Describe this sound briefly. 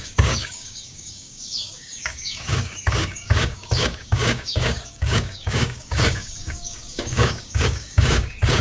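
A fresh apple being grated on a flat stainless-steel grater.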